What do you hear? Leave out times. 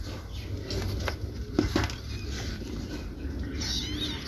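A mother cat and her kittens eating shredded chicken off a foam tray: scattered soft clicks and taps.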